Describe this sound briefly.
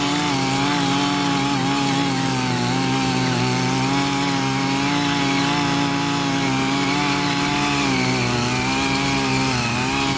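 Two small mini power tillers' engines running steadily as their rotary tines churn the soil, the engine pitch wavering slightly.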